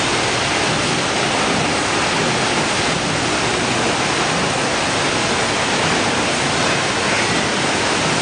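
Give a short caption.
Steady, even din of fish-processing machinery and conveyor lines running on a factory ship's processing deck.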